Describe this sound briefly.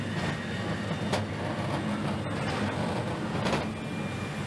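Truck assembly hall ambience: a steady low machinery rumble and hum.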